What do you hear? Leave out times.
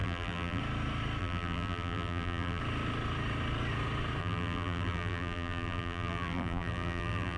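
Suzuki King Quad 750 ATV's single-cylinder engine running steadily while riding, with a thin high whine over the engine hum that drifts slightly in pitch.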